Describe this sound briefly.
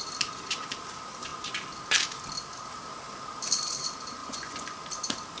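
Cat pawing at and mouthing a moth on a wooden floor: scattered small taps, scuffles and light jingling rattles.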